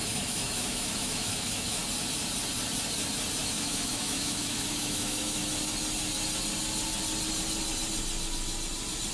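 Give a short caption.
Eurocopter AS350 B2 Ecureuil's Arriel turboshaft engine and main rotor heard from inside the cabin during start-up.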